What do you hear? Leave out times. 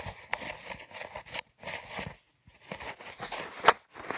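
Irregular rustling and crackling close to the microphone, broken by many sharp clicks and brief drops to silence.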